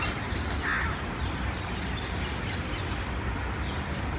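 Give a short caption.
Birds calling now and then over a steady low outdoor rumble.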